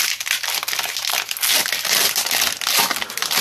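Foil wrapper of a Panini Mosaic basketball card pack crinkling and tearing in the hands, a run of sharp crackles with louder bursts about one and a half and two and a half seconds in.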